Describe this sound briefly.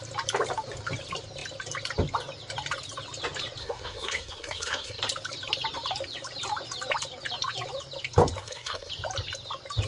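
Chickens and chicks calling.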